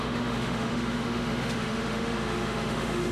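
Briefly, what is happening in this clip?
An engine running steadily at an even speed, its pitch holding constant.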